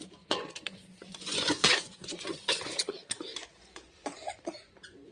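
A metal feed bowl knocking and scraping on a concrete floor as it is handled and lifted: a few sharp clanks and rattles.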